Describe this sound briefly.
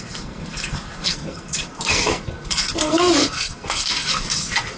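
Spoons clinking and scraping against stainless steel bowls and cups as several people eat, in many short irregular clinks.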